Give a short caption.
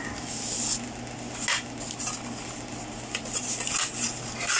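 Hard plastic toy makeup pieces clicking and tapping as they are handled.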